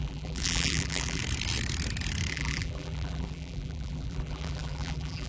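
Spinning fishing reel's gears and ratchet clicking rapidly as the line is wound. It starts suddenly about half a second in and cuts off about two seconds later.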